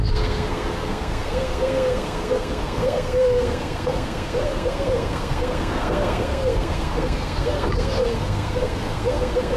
reichwalde, robert koch str, country camp for school pupils, morning bells
early in the mornig, the bells of the nearby church
soundmap d - social ambiences & topographic field recordings
17 September, 09:24